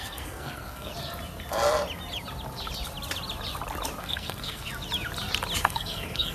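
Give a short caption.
Ducklings peeping: many short, high calls falling in pitch, in quick succession.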